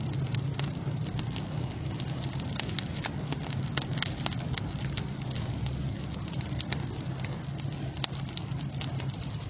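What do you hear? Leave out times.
Burning heap of dry grass and brush crackling, with a constant stream of small sharp pops and snaps over a steady low hum.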